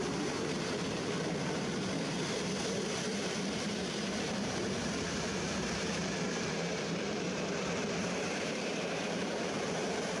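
PKP Intercity passenger coaches rolling past close by, a loud, steady rumble of wheels on the rails, with a faint held tone at the start.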